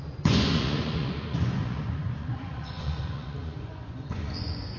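Volleyball being hit during a rally: four sharp smacks a little over a second apart, the first, about half a second in, the loudest. Each rings on in the echo of a large gym hall, over steady background noise.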